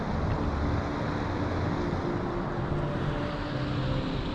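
Steady rushing outdoor noise with no distinct events, and faint held tones underneath.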